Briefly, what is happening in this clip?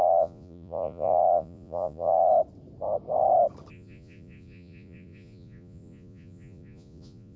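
Spotted dove cooing.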